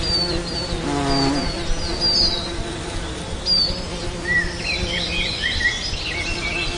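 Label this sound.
bee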